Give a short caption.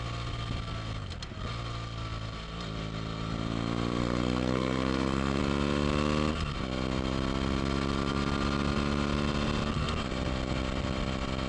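BMW F800GT's parallel-twin engine through an AC Schnitzer Stealth end silencer, heard from onboard under way.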